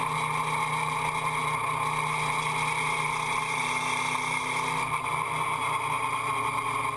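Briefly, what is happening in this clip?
Motorcycle engine running at a steady, even pitch while the bike is held in a long lean, the revs barely changing.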